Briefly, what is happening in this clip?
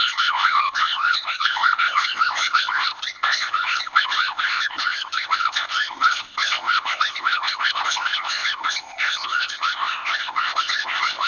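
A pack of dogs barking and yapping nonstop, many short high-pitched barks overlapping into a continuous din, as they hold a cornered lizard at bay.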